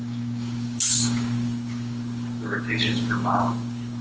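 A student's faint, distant voice answering across the classroom, over a steady low electrical hum, with a brief sharp hiss about a second in.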